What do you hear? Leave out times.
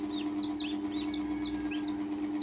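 Baby chicks and a duckling peeping without pause.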